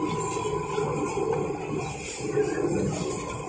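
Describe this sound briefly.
Steady running hum and hiss of a K130D industrial guillotine paper cutting machine and its paper-handling equipment, with a low hum that swells and fades a few times.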